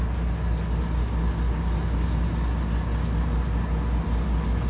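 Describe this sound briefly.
Volvo FM410's 13-litre six-cylinder diesel idling with a steady low hum.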